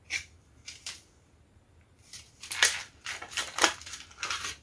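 A few short sniffs at a scented wax bar held to the nose. About two seconds in, the bar's clear plastic clamshell packaging crinkles and crackles as it is handled.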